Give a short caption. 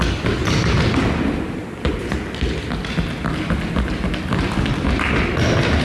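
Sneakers pounding and squeaking on a sports hall floor as runners sprint across the hall and back, a fast patter of footfalls that swells and fades.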